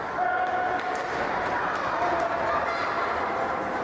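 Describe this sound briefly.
Spectators' voices in an indoor ice rink during a youth hockey game: overlapping shouting and chatter.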